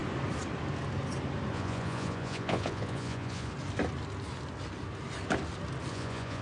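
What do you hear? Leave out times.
Steady street background noise with a low traffic hum.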